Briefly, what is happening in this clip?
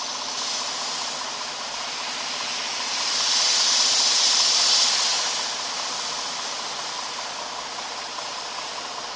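Water spray from an automated truck wash hissing against a semi truck's windshield and cab, heard from inside the cab.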